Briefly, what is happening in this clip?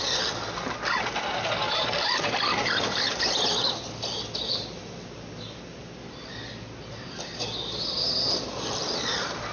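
Tamiya TLT-1 Rockbuster RC monster truck's electric motor and gear drive whining as the truck is driven across grass. It comes in two spells.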